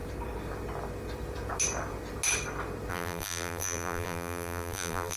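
A spoon clinking lightly against a small bowl while grated cheese is spooned out and sprinkled: about six short, scattered clinks with a brief ring.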